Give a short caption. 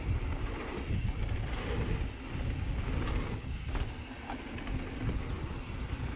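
Mountain bike rolling fast down a dirt flow trail: wind buffeting the action camera's microphone over the rumble of the tyres, with frequent short knocks and rattles from the bike over bumps.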